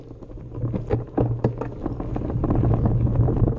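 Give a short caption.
Mountain bike rolling fast down a rough dirt trail: a steady rumble of tyres and rattling bike, broken by sharp knocks over roots and rocks.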